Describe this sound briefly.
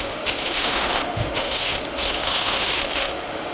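Tissue paper rustling and crinkling in several short spells as work boots are unwrapped in their cardboard shoe box.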